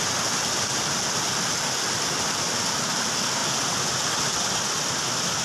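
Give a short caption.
Water rushing and splashing in a small river or stream, a loud, steady hiss of running water.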